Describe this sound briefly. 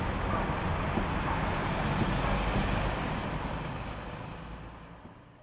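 Steady outdoor ambience.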